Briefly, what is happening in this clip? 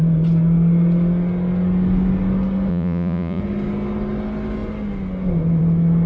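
2001 Mazda MX-5 1.8's four-cylinder engine driven hard on track.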